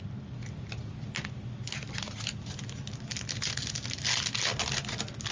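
Trading-card pack wrapper crinkling and cards rustling as they are handled, with one sharp tap about a second in and a louder stretch of rustling about four seconds in.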